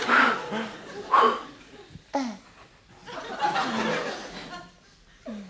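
Theatre audience laughing, in a couple of waves that die away near the end.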